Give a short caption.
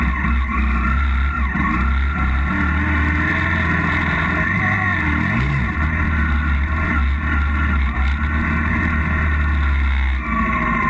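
Off-road motorcycle engine running under way on a gravel track, heard from a camera mounted on the bike.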